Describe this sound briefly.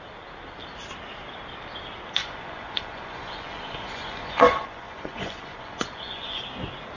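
Sharp knocks of timber being struck while logs are fitted into a wall: a few single blows early.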